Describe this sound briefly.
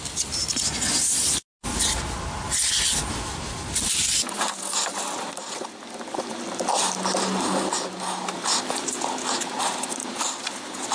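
Hands working at a wooden workbench: irregular scrapes, light taps and clicks as a saw-blade knife blade, its wooden handle and small brass pins are handled and fitted.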